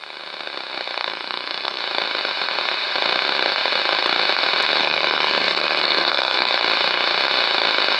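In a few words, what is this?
static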